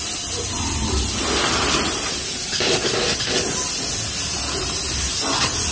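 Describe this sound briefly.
Spray foam gun hissing steadily as it sprays rigid polyurethane foam, with a low rumble underneath.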